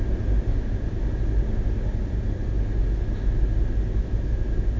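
Steady low rumbling background noise, unchanging, with a faint steady high tone over it.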